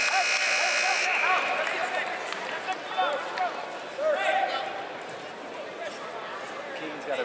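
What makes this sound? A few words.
buzzer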